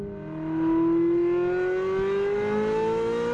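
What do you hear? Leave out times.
Ferrari 458 Italia's 4.5-litre flat-plane V8 through a Brilliant aftermarket exhaust, heard onboard at full throttle.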